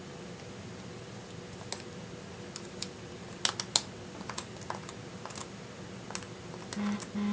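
Irregular light clicks and taps of a plastic lipstick tube being handled while the lipstick is scraped out of it, with two short scraping sounds about seven seconds in.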